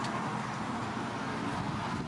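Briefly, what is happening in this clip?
An angle grinder with a sanding disc grinding a steel knife blade.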